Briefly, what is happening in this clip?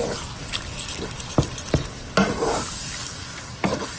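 Wooden spatula stirring and scraping a wet mixture of ground beef, tomatoes and peppers in a nonstick skillet, with a light sizzle under scattered knocks of the spatula against the pan.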